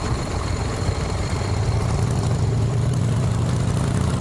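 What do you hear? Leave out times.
Motorcycle engines running steadily while riding in a group of vintage Harley-Davidson V-twins, heard from the saddle of one of the bikes.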